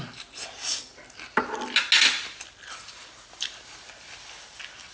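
Metal fork clattering against a plate as it is set down, a few sharp clinks about one and a half seconds in, followed by faint rustling.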